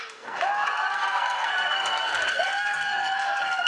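An audience cheering and shouting together. After a brief lull, many voices rise about half a second in and hold long, loud yells.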